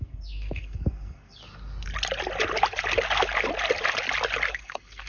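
A hand splashing and sloshing through water in a plastic tub, starting about two seconds in and running as a dense, crackling splash. Before it come a few short falling chirps and some low knocks.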